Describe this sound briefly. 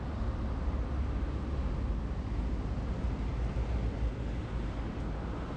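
Steady road traffic noise, strongest in the low range, with a constant hum through it.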